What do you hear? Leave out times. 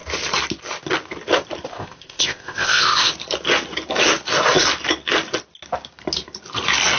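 Close-miked eating.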